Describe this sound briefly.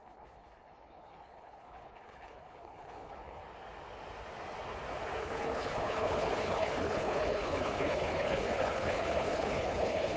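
ET2M electric multiple unit approaching from far off.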